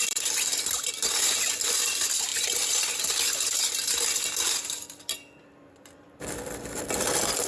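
Stainless steel piping tips rattling and clinking against one another and the metal pot as they are jostled in boiling water during sterilisation. There is a short break a little past halfway, then the clinking resumes.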